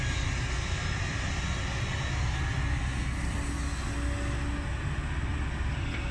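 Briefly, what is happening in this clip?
Kobelco SK200 hydraulic excavator's diesel engine running steadily under working load, with a humming tone that comes and goes as the boom and bucket move while it dumps soil and swings back to dig.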